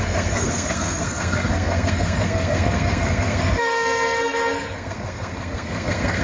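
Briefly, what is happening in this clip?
Diesel locomotive hauling a passenger train, its engine running loud and steady with a deep throb as it approaches.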